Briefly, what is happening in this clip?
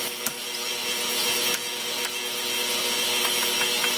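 Sped-up sound of hand-tool work on a steel electrical meter base: a dense, unbroken chatter of fine clicks and metallic rattles.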